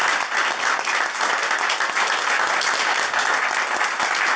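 Audience applauding: many hands clapping steadily in response to a call for a big hand.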